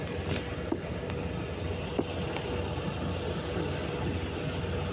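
Steady low outdoor rumble with a faint steady hum, and two short sharp knocks about one and two seconds in as plastic-wrapped boxes are handled.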